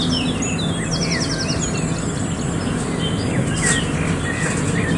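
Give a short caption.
A songbird singing.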